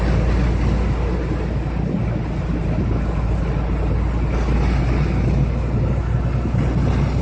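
Steady engine drone of a moving vehicle with wind rushing over the microphone, an unbroken, even noise with a strong low hum.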